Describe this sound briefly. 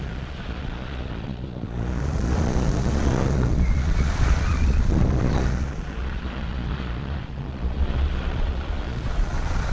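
Wind rushing over a head-mounted GoPro microphone during a ski run, mixed with the hiss and scrape of skis on packed snow.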